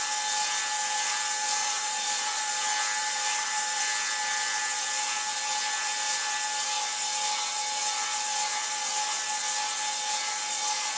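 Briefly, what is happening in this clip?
Table saw fitted with a Tenonizer TC 300 tenon cutter attachment, steadily cutting a tenon into a round wooden part as the cutter's head spins. The cutting noise holds an even level, with a constant hum running under it.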